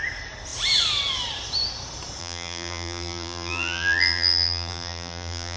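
Birds giving short whistled calls, some rising and some falling in pitch, over a steady high insect drone.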